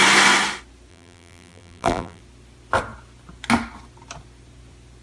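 Juiceman JM3000 blender motor running, then winding down and stopping within the first second. It is followed by four short plastic clicks and knocks as the blending cup is handled and lifted off the motor base.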